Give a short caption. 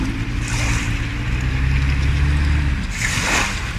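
Thunderstorm rain heard from a car.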